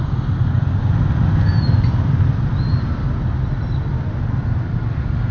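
Town street traffic: a steady low rumble of passing vehicle engines and road noise, with a couple of faint short high-pitched tones about one and a half and two and a half seconds in.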